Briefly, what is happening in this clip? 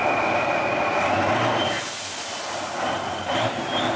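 Tatra 813 8x8 trial truck's engine pulling hard through mud.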